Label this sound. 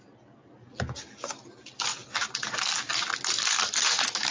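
card pack wrapper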